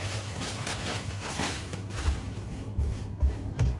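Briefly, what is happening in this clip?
Sheets of baking paper rustling and crinkling as they are unfolded and smoothed flat on a worktop.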